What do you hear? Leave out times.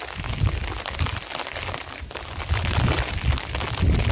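Wind buffeting the microphone in irregular gusts, with a thin hiss over it.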